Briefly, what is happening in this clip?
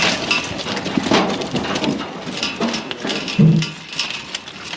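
Sheep moving through a steel-panelled yard: a scatter of hoof clatter and knocks, with metal clinks and rattles from the panels and gates.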